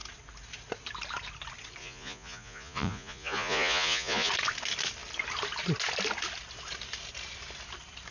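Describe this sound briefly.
Shallow swamp water splashing and sloshing in irregular bursts as someone wades through it.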